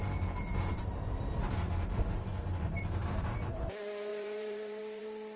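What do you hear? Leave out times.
Rally car engine at high revs with heavy road and drivetrain rumble, heard inside the cabin.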